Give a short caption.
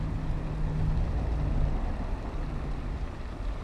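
Road traffic: a heavy vehicle such as a truck rumbling past.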